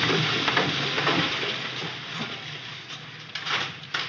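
Cars pulling slowly into a gravel forecourt: engines running and tyres crackling over the loose surface, the sound easing off as they come to a stop.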